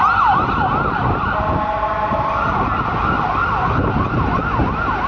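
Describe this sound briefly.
Emergency vehicle siren sounding through city traffic.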